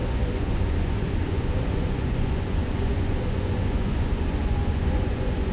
Fortunately I don't live nearby, but not far from home there is a factory that manufactures motorhomes, that's the atmosphere, made of machines, hammer noise blowers and all kinds of activity.